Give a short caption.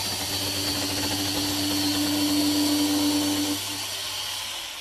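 Makita BO6050J random orbital (eccentric) sander, in rough mode, switched on and spinning up with a rising whine.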